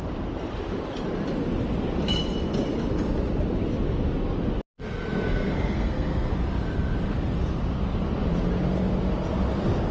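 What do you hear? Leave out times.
Steady low rumble of city street traffic.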